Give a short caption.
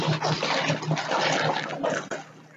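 Plastic wrapping and a rolled diamond painting canvas rustling and crinkling in irregular bursts as they are unpacked by hand.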